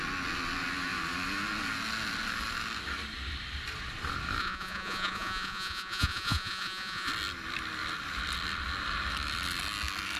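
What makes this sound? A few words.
dirt bike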